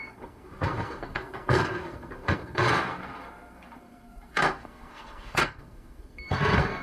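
Metal baking sheet slid off the oven rack and set down on a glass-ceramic stovetop, with the oven door shut: a series of scrapes, clanks and knocks, including two sharp ones about a second apart in the middle.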